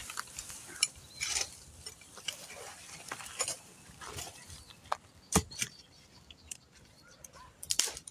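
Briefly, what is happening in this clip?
Dry twigs and sticks being snapped by hand and laid for a campfire: irregular sharp cracks and snaps among light rustling of dry wood and leaves.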